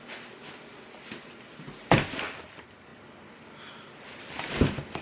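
Plastic shopping bags crinkling and being set down on a table, with two thuds, the louder about two seconds in and another near the end.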